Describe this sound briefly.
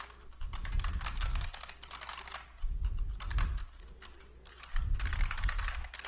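Typing on a computer keyboard: quick runs of key clicks broken by short pauses.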